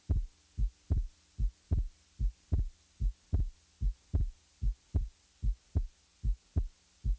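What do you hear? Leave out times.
Recorded heart sounds as heard on auscultation.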